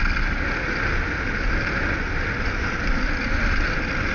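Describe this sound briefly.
Skis sliding over groomed snow, with wind rumbling on the microphone; the noise swells and eases without a break.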